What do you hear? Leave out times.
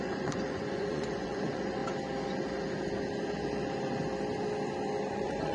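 Steady, unchanging mechanical hum of a running machine, holding a few fixed tones.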